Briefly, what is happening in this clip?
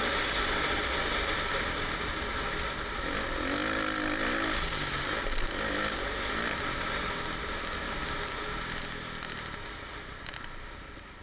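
Kawasaki KX450 dirt bike's single-cylinder four-stroke engine running under way, its revs rising and falling over and over as it is ridden.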